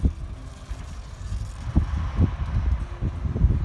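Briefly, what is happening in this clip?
Ruston-Bucyrus RB30 dragline's engine running steadily as it works its bucket, heard across open ground. Heavy wind buffets the microphone with irregular low thumps throughout.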